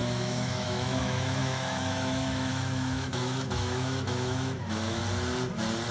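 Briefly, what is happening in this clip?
Several demolition-derby minivan and pickup truck engines running hard together, loud and continuous, their pitch rising and falling as they rev.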